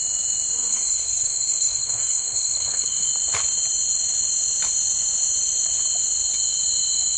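Steady high-pitched chorus of insects, several shrill tones held without a break, with a couple of faint clicks near the middle.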